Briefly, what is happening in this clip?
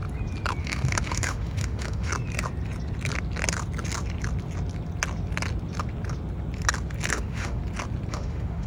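Two raccoon dogs chewing dry kibble, a run of irregular sharp crunches as they bite and chew, over a low steady rumble.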